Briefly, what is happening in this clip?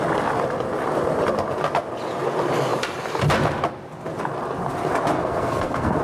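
Skateboard wheels rolling over a concrete walkway.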